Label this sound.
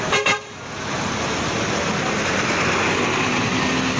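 bus horn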